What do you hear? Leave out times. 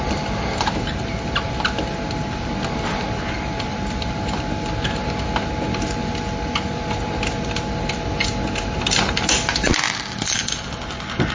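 Small metal parts or hand tools being handled against the scooter's engine casing: faint scattered clicks.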